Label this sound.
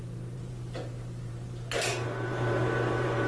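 drill press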